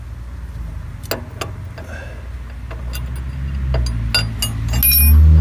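Wrenches on steel: scattered sharp clicks, then ringing metallic clinks near the end, as the lock nut on the hydraulic pump's pressure-adjustment screw is worked loose. A low hum runs underneath and swells near the end.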